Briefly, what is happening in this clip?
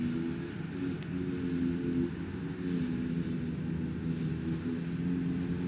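Claas Jaguar 820 self-propelled forage harvester working under load.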